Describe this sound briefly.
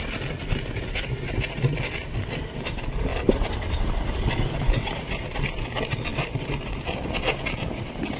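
Sled runners sliding fast over packed snow on a downhill run: a continuous rushing scrape with a low rumble of wind on the microphone and many small rattling knocks from bumps in the track.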